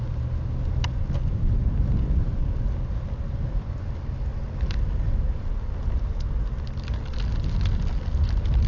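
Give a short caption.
Steady low rumble of a rigid, non-suspension bicycle rolling over asphalt, carried into a handlebar-mounted DJI Osmo's microphone.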